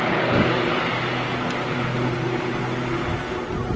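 Twin turboprop engines of a Grumman S-2T Tracker air tanker running as it rolls along the runway: a steady hum with a few constant tones over a rushing noise. Wind starts buffeting the microphone near the end.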